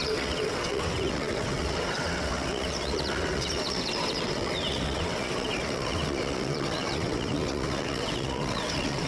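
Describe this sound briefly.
Dawn chorus of many birds calling and chirping.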